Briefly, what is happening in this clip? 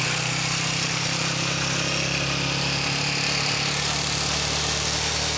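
Motorcycle engine of a Philippine tricycle (motorcycle with sidecar) running steadily under way.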